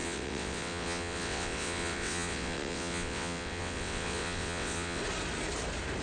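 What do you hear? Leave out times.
Hopper cars of a loaded coal train rolling steadily past close by: continuous noise of steel wheels on rail, with a faint thin squeal from the wheels.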